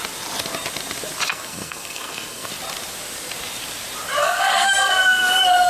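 A rooster crowing once, about four seconds in: one call of nearly two seconds that ends on a long held note.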